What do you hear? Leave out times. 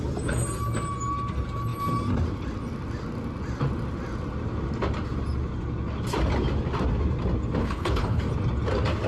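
Natural-gas Peterbilt 320 automated side-loader garbage truck running at the curb while its hydraulic arm lifts and dumps carts.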